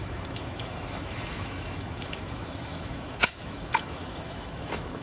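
Steady hiss of water spraying down onto a rain jacket and climbing gear, with a couple of sharp clicks about three and three and a half seconds in as the powered rope ascender is handled.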